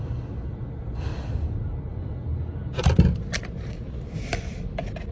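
A foil coffee sachet crinkling and crackling as it is torn open, a few sharp crackles with a thump about three seconds in and more a little later, over a low steady hum.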